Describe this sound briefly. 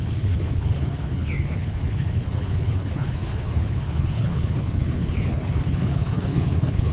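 Steady low engine-like rumble.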